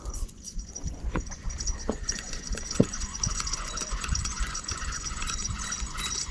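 Spinning reel being cranked to wind in line, a steady whirring from its gears that sets in about one and a half seconds in, with a few soft knocks before it.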